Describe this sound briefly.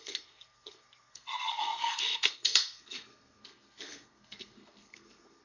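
Plastic parts of a Transformers Dark of the Moon Starscream action figure clicking and rattling as it is twisted and folded by hand. Scattered sharp clicks.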